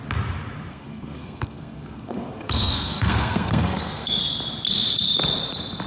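Basketball dribbled on a hardwood gym floor, sharp bounces about a second apart. From about two and a half seconds in, quick high-pitched sneaker squeaks on the hardwood come in among faster bounces as the players move and drive to the basket.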